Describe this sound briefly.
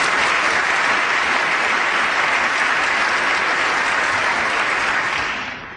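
Large audience applauding.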